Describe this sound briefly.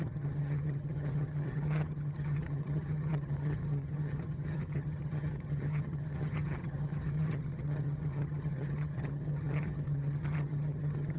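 Jersey speed skiff's inboard engine running at a steady high speed, one unchanging drone, with the rush of wind and spray over the bow.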